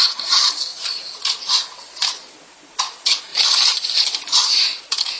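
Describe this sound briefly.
Plastic wrapping being handled, crinkling and tearing in short irregular rustles.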